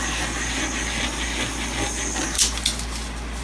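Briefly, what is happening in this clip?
Handheld craft torch hissing as it is swept over wet acrylic paint to pop surface bubbles.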